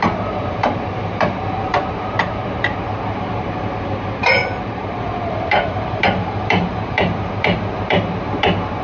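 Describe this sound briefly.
Hand tool being worked on a bulldozer's carrier roller.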